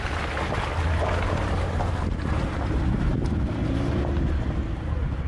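Toyota RAV4's V6 engine running under load as the SUV drives through mud and up a dirt track, with a steady low rumble. Wind buffets the microphone.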